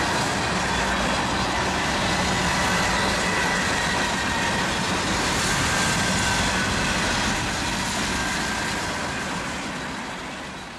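Freight cars of a manifest train rolling past on the rails: steady wheel-on-rail noise with a faint high ringing. It fades over the last few seconds as the end of the train goes by.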